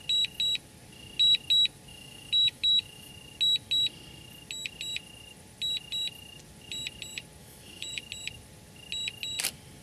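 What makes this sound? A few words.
insect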